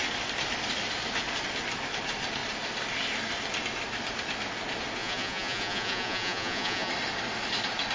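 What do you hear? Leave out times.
Steady rolling noise of a freight train of covered hoppers and the pickup pacing it, heard from inside the moving cab.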